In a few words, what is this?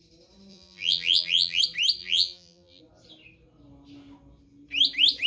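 monarch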